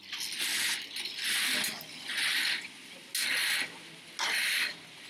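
Window blinds being drawn shut: a rasping pull about once a second, two of them starting with a sharp click.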